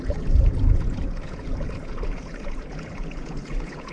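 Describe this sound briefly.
Small creek running and trickling, a steady water sound.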